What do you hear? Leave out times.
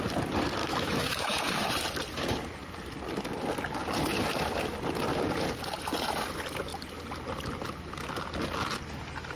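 Wet sloshing and splashing in irregular bursts as handfuls of small fish are scooped up by hand on a wet rock at the edge of shallow water.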